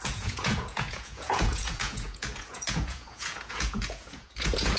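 Dogs' claws clicking and scrabbling on a hardwood floor in quick, irregular taps as two dogs play-wrestle, quietly.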